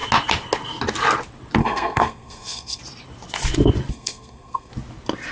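Trading cards and their plastic top loaders and sleeves being handled by hand: soft rustles broken by a few sharp clicks.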